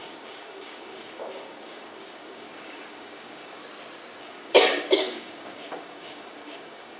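A person coughing twice in quick succession about four and a half seconds in, over the faint steady hiss of a large lecture hall.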